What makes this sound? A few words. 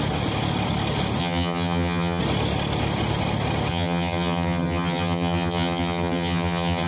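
lathe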